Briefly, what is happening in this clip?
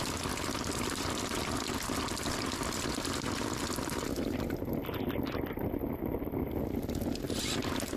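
Steady rain hissing and pattering on and around an outdoor AC condensing unit.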